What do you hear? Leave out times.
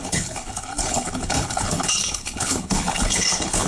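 Electric hand mixer whisking egg whites in a glass bowl.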